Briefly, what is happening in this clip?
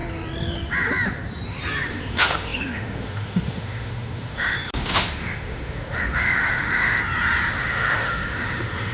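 Birds calling again and again, short calls with one longer one.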